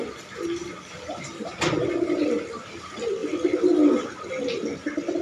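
Caged white pigeons cooing, a run of low, drawn-out coos repeated several times, with a single sharp click about two seconds in.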